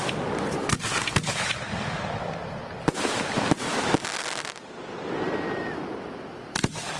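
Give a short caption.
Aerial fireworks display.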